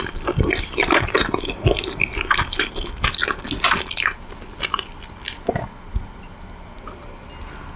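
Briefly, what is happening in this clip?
Close-miked chewing of a bite of soft chocolate-frosted doughnut.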